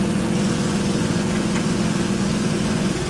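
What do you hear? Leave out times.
A machine running steadily with a low hum.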